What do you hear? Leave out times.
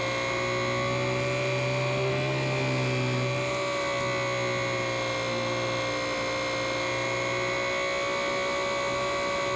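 HobbyZone Super Cub RC plane's electric motor and propeller in flight: a steady whine heard close up from on board, with wind rushing past.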